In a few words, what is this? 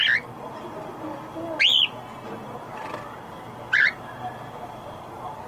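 cockatiel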